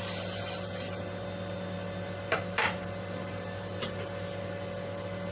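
Handling sounds as the desert ironwood saya halves and the knife are moved about over the mill table: a faint knock, then a sharp one about two and a half seconds in, and a light click a second later, over a steady low hum.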